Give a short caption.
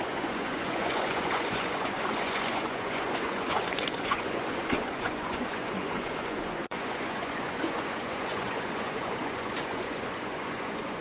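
River water flowing steadily past the bank.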